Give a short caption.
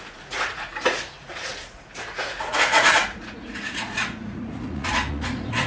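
Steel trowel scraping and rubbing wet cement render onto a brick wall.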